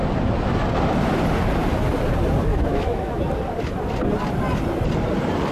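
Small waves washing onto a sandy shore, with wind buffeting the microphone and a crowd's voices chattering in the background.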